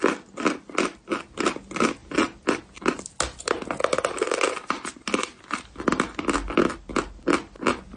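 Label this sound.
chewing chalk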